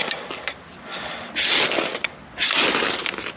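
Spine of a Condor Lobo 1075 high-carbon steel machete scraped hard down a ferrocerium rod, about three strokes roughly a second apart, each one throwing sparks. This tests whether the blade spine has an edge sharp enough to strike a ferro rod.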